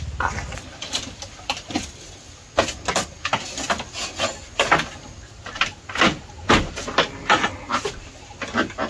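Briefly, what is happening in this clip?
Irregular wooden knocks and creaks of footsteps on a springy bamboo-slat floor and bamboo steps.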